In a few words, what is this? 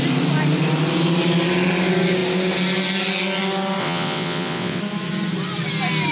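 race car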